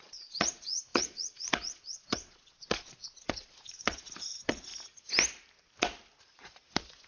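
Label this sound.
digging tool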